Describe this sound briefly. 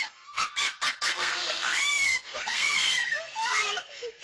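Young voices screaming and shrieking at a very loud, clipping level, mixed with laughter.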